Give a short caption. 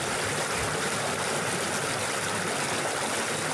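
Stream water rushing over a low rock ledge and churning into white water below, a steady, even rush.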